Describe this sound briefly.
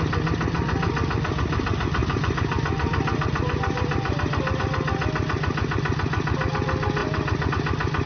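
Single-cylinder diesel engine of a two-wheel walking tractor running steadily with an even, rapid thudding beat.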